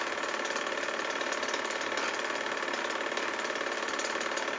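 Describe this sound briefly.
Film projector running: a steady motor hum with the fine, even clatter of the film-advance mechanism. It does not change when the picture cuts.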